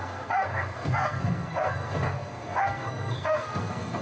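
German Shepherd Dog barking repeatedly, one short sharp bark about every two-thirds of a second, six in all: the hold-and-bark at the blind in IPO protection work.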